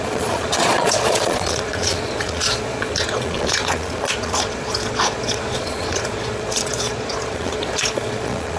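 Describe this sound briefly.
Close-up chewing and biting of fried chicken tenders dipped in gravy and mashed potato: soft wet mouth clicks and small crunches.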